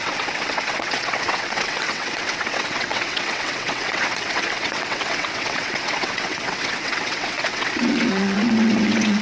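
Light, steady rain falling, an even fine patter with scattered drop ticks and one sharper drip click about half a second in.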